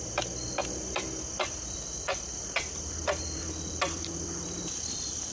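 Hatchet chopping the end of a wooden pole: eight sharp strikes at about two a second, stopping a little past halfway. A steady high insect chorus runs underneath.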